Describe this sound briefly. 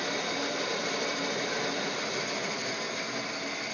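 Band saw running steadily as a doughnut is sliced on it.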